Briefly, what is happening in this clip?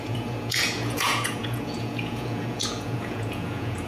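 Eating sounds: a metal fork and spoon clinking and scraping in a stainless steel bowl of soup noodles, with scattered slurping and chewing.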